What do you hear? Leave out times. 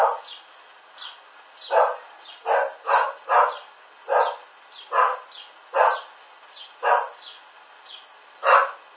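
A dog barking repeatedly.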